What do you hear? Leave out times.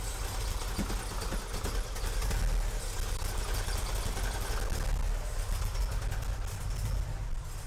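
VW T3 Syncro's water-cooled flat-four petrol engine running steadily at idle, with the engine lid open. The owner says it still does not run well after a new idle control valve and fuel pressure regulator, so the fault is still unfound.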